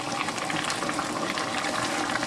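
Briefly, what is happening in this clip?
Chicken stew in tomato sauce simmering in a pan, bubbling and crackling, while a wooden spatula stirs it, scraping and sloshing through the thick sauce.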